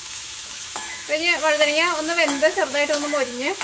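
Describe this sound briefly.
A metal spoon stirring and scraping chopped vegetables frying in a steel kadai. The spoon squeaks against the pan in repeated wavering squeals, over a steady sizzle.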